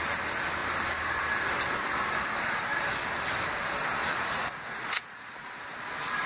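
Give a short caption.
Steady city street background noise with the hum of traffic.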